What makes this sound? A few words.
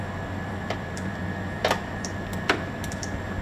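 computer clicks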